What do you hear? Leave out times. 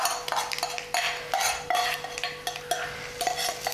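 Sizzling and irregular crackling pops from a hot-oil tempering of dried red chillies and curry leaves, with a wooden spatula stirring in a nonstick pan.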